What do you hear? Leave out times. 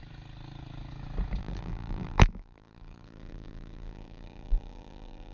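Engine and road rumble of a vehicle driving on a rough dirt road, with a motorcycle running close alongside.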